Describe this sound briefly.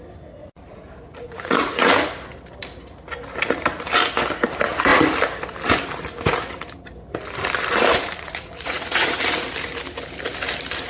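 Cardboard box and plastic wrapping of frozen sliders being torn open and handled: irregular crinkling and tearing rustles, with a few sharper loud bursts.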